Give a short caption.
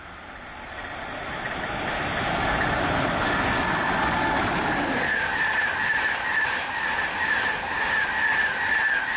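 East Coast InterCity 225 electric express, a Class 91 locomotive with Mark 4 coaches, approaching and passing at speed.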